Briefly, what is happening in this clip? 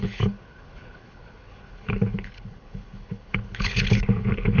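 Irregular rustling, scraping and bumps of someone pushing through dense undergrowth while handling the camera.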